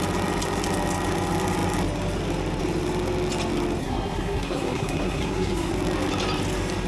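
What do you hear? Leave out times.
Engine of the loader working a pallet fork grapple, running steadily while brush and limbs crack and splinter in its grip.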